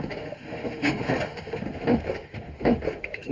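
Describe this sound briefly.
Irregular knocks and clinks of a cooking pot, its lid and utensils being handled in a small galley.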